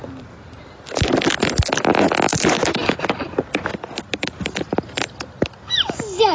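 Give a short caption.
Fingers tapping and rubbing on a phone's microphone, making a dense run of sharp clicks and crackles.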